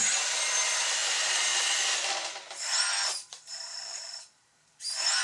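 1:14 Kabolite K966 RC hydraulic wheel loader driving fast in second gear: a steady electric-motor-and-gear whir with a high whine that rises and falls with the throttle. The sound drops away twice in the second half, briefly stopping altogether about a second before the end.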